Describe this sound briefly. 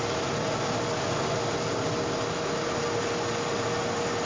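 YDN-85 plastic film recycling and pelletizing line running steadily: a constant machine noise from its motors and blower, with a held hum through it.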